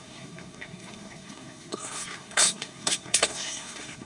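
Spoons scraping and clinking against metal plates and bowls as people eat, in scattered short scrapes and clicks, most of them in the second half.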